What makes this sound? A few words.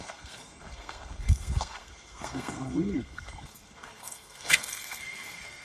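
wind, voice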